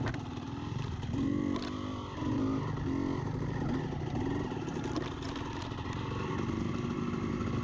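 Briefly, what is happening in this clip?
Honda CR250R two-stroke single-cylinder dirt bike engine being ridden hard, its pitch rising and falling constantly with throttle and gear changes, and a few short knocks from the bike over rough ground.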